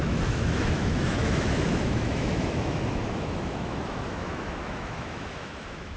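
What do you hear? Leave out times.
Surf breaking and washing up a sandy beach, mixed with wind rumbling on the microphone.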